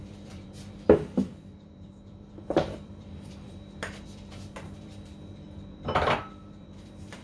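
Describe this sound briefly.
Wire whisk mixing flour and cocoa powder in a small metal bowl.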